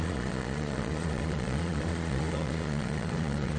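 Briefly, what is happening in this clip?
Fishing trawler's inboard diesel engine running steadily, a constant low drone heard from inside the wheelhouse.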